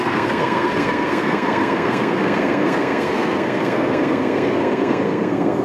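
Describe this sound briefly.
Granite curling stone sliding down the ice with a steady rumble, while brooms sweep ahead of it.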